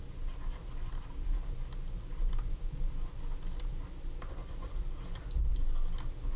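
Stylus scratching and tapping on a tablet surface while handwriting words, in many short strokes, over a steady low hum.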